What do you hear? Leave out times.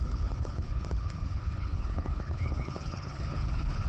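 Outdoor ambience.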